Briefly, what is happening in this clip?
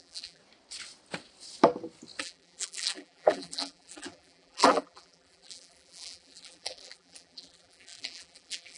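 Wooden boards knocking and clacking against each other as they are handled and shifted on a stack, in irregular single knocks, with a few longer spells of scraping and rustling.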